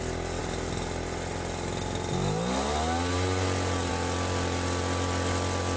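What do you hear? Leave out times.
Two-stroke engine of a Poulan Pro gas leaf blower running.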